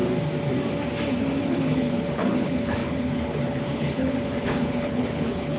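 Room noise: a steady hum with a faint high tone running through it, and a few light knocks or clicks.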